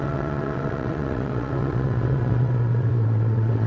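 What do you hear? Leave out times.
Porsche Cayman S flat-six engine heard from inside the cabin, running at moderate revs.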